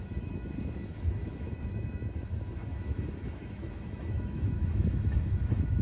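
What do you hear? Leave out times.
Freight cars rolling past at a level crossing: steel wheels rumbling and clattering on the rails, swelling and easing as the cars go by. A steady high ringing from the crossing's warning bell runs over the rumble.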